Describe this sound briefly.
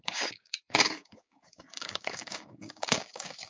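Trading-card packaging, foil wrappers and plastic, crinkling and tearing in a string of short noisy bursts.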